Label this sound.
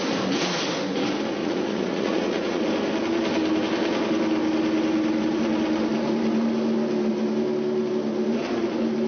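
racing car engine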